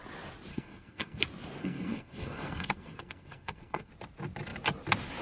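Car seatbelt being worked through a car seat: faint rustling of the webbing with scattered small metallic clicks and clinks from the latch plate.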